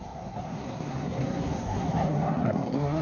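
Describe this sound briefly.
Rally cars driven flat out through tight corners one after another, each engine revving high, dropping sharply under braking and climbing again through the gears as it accelerates away, with tyre squeal.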